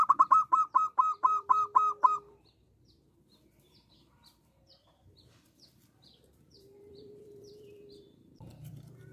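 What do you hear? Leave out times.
Zebra dove (perkutut) calling.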